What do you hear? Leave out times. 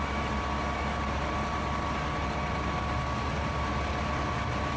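Fire truck's diesel engine idling steadily, a constant low hum with a steady high whine over it.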